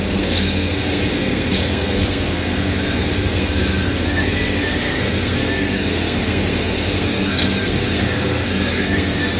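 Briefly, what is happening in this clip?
Wall-mounted air-conditioning units running with a steady electrical hum and fan noise.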